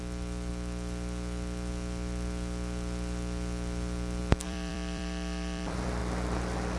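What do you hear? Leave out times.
Steady electrical mains hum and hiss from an archival film transfer with no sound of its own, broken by three short sharp clicks.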